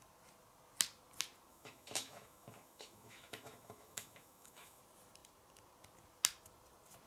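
Plastic K'nex pieces clicking as they are handled and snapped together: a dozen or so irregular sharp clicks, the loudest just over half a second in and near six and a half seconds in.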